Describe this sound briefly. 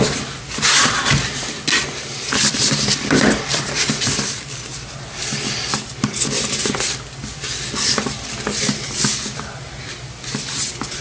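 Cardboard packaging being handled and opened, a Samsung Galaxy S5 retail box and its shipping carton: scattered knocks, scrapes and paper rustling, with a few sharper taps.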